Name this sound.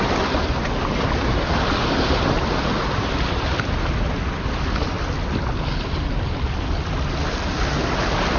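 rushing water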